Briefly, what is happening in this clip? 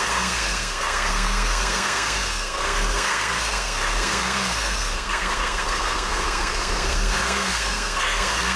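Honda 2.2 i-CTDi four-cylinder diesel being cranked on the starter and struggling to catch, its speed rising and falling again and again. The fuel pipes and common rail have just been refitted, so the engine has to clear air from the fuel system before it runs.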